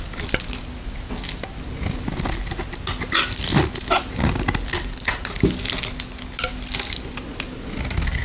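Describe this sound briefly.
A blade cutting and carving very dry, hard soap: a dense, irregular run of crisp crunching and crackling strokes.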